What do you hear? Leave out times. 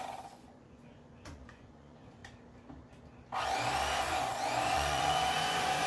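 Electric fillet knife running in three bursts as it cuts crappie fillets: a steady motor buzz whose pitch wavers as the blades work through the fish.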